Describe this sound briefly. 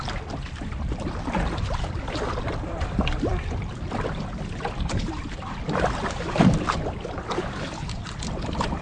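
Small boat rocking in rough water: a steady low rumble of wind and water against the hull.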